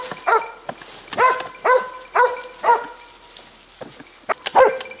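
Hunting dog barking steadily at a wounded wild boar it has brought to bay, about two barks a second. The barks pause briefly past the middle, then a few sharper, louder barks come near the end.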